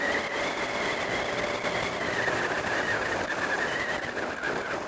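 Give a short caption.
Sport motorcycle's engine running at road speed under a rush of wind noise.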